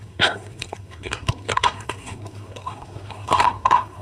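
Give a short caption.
Crisp, sharp crunches of baked clay pot being bitten and chewed close to the mouth. A few spaced bites come first.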